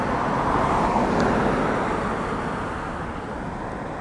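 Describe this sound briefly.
Road traffic: cars passing on a wide road, heard with steady road noise.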